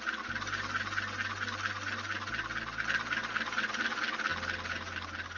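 Homemade electromagnetic ring accelerator running at speed: the projectile whizzes around its 3D-printed track as the copper coils switch on and off in turn, giving a loud, high-pitched whir that eases off near the end.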